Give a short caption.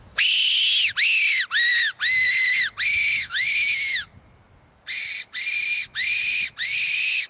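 Fox whistle blown in loud runs of rapid squeals, each rising and falling in pitch.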